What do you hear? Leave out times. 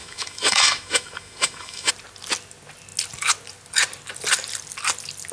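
A person chewing and crunching food close to the microphone: a som tam meal of blood cockles with crisp raw vegetables.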